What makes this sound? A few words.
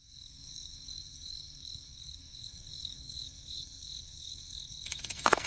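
tractor engine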